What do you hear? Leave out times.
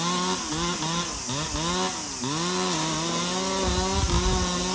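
Husqvarna 545FR 46 cc two-stroke brushcutter, fitted with an expansion-chamber exhaust, running at high revs while cutting grass with a nylon cord head.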